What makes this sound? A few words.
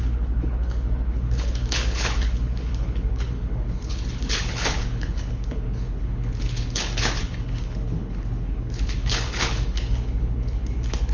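card pack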